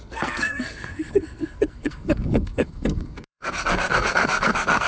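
Hand air pump inflating pneumatic skate wheels: short rhythmic pumping strokes, slower at first, then quicker after a brief break about three and a half seconds in.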